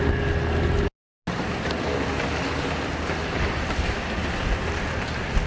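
Racing jet skis running at speed, with wind on the microphone; the sound cuts out for a moment about a second in, then picks up again.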